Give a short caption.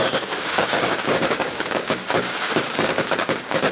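Fireworks barrage going off at close range: a dense, continuous crackle of pops and bangs.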